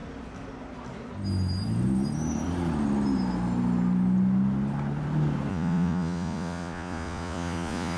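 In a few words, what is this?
car engine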